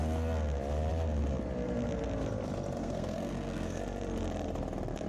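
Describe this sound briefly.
Motorcycle engine running with the throttle blipped over and over.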